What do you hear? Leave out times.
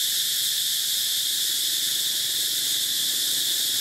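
Steady insect chorus: a constant high-pitched buzz that holds at one level without a break.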